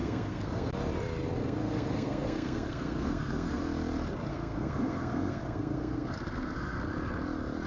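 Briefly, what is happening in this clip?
Enduro dirt bike engine being ridden hard, its pitch rising and falling again and again as the throttle is opened and closed.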